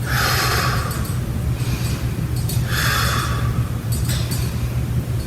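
A man's faint, slow breaths while holding a side plank: three breaths, roughly two and a half seconds apart, over a low steady hum.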